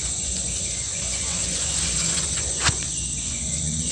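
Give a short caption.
Insects chirring steadily in a high, even drone.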